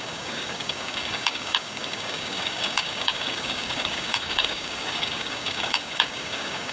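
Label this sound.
clicking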